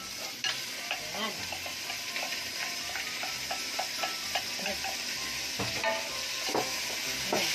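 Shredded chicken sizzling as it goes into hot oil with browned garlic and onions in a stainless steel pot; the sizzle builds steadily. A wooden spoon scrapes and knocks against the pot and glass bowl, with several sharp knocks near the end.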